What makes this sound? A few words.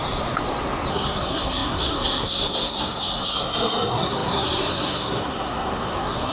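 stream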